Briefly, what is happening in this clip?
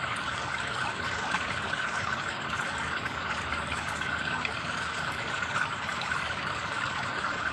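Shallow stream flowing over rocks, a steady trickle with many tiny splashes.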